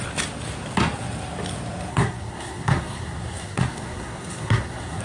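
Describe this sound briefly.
A basketball being dribbled on a concrete court.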